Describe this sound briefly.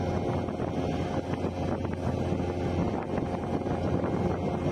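Speedboat engine running steadily at speed, its even drone mixed with wind buffeting the microphone and water rushing past the hull.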